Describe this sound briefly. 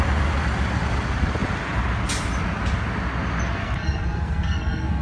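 Diesel freight locomotives rumbling as they move through a rail yard.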